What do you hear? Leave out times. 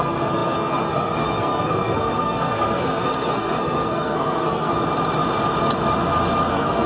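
EMD geep diesel-electric locomotives idling together: a steady engine drone with a high, even whine on top.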